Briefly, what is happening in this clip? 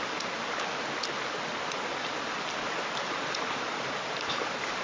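Steady, faint rush of flowing water like a stream, with a few faint ticks over it.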